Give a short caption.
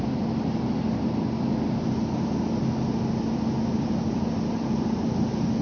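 Steady marine engine drone with a constant low hum over a broad rush of water churned along the hulls of a ship under way and a pilot boat running alongside.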